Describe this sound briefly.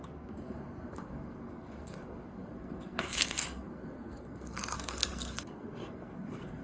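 A person eating: soft chewing clicks.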